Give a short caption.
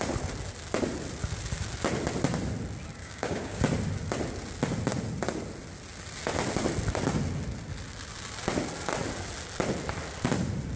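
Aerial fireworks display: shells and rockets bursting overhead in a steady barrage of sharp bangs, one after another without a break.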